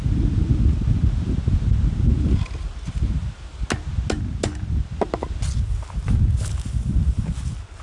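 Steel wire being bent by hand around metal pins, with a run of sharp metallic clicks and short pings from about three and a half seconds in, over a low rumble.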